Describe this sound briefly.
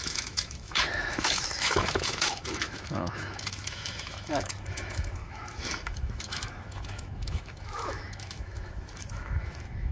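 Steel longswords clashing in sparring: sharp metallic clacks at irregular intervals.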